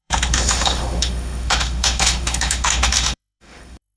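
Typing on a computer keyboard: a quick, irregular run of faint key clicks over a low steady hum, stopping a little after three seconds in.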